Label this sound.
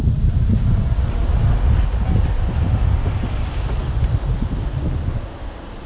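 wind noise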